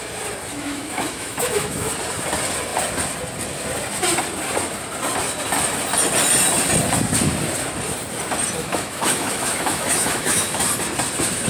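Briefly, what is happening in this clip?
Freight cars (covered hoppers and tank cars) rolling slowly past at close range, their wheels clicking and knocking over the rail joints, with a steady thin high squeal from the wheels running throughout.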